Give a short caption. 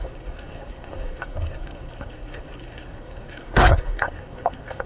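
Underwater noise picked up by a speargun-mounted camera.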